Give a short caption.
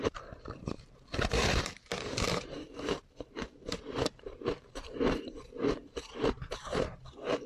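Close-miked crunching of blue-coloured soft shaved ice being bitten and chewed: a dense, uneven run of crisp crunches, with several louder bites scattered through.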